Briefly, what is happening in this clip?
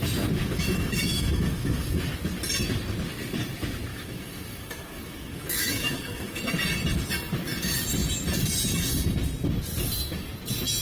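Freight train tank cars rolling past: a steady low rumble of steel wheels on rail, with repeated clicks as the wheels cross rail joints.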